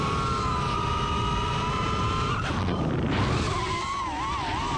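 FPV racing quadcopter's motors and propellers whining, several close high tones held steady, then breaking off about two seconds in and coming back warbling up and down as the throttle is worked, over a low rush of wind.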